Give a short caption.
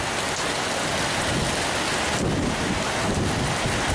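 Cyclone-force wind and driving rain, a loud, steady rush with heavy wind buffeting on the microphone.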